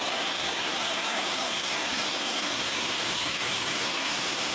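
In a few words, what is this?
magnetic drill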